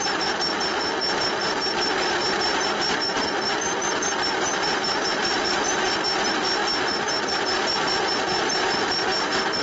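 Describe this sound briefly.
Engine of a railroad motor car (speeder) running with a dense rapid clatter as it rolls along the track.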